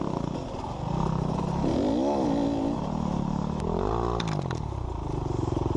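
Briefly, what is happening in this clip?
Dirt bike engine revving hard and backing off over and over as the rider throttles and shifts through the trail, its pitch constantly rising and falling. Clatter and knocks from the bike over rough ground run underneath.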